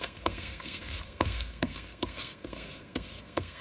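Soft rubbing, rustling and scattered light taps of paper as hands smooth a sticker down onto a paper journaling card and lift the card.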